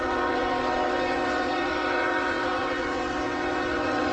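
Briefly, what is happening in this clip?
Diesel locomotive air horn on the approaching train's lead unit.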